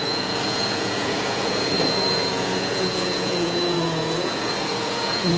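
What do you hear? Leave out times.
Eureka NEU180B Power Speed upright vacuum cleaner running on carpet with a steady high whine over a lower drone that rises and falls in pitch.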